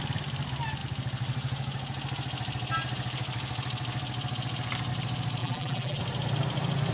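A small engine running steadily close by, with a fast, even throb.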